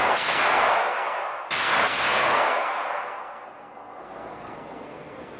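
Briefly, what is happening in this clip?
Semi-automatic pistol fired several times in an enclosed indoor range. Each shot is a sharp bang with a long echo off the lane walls.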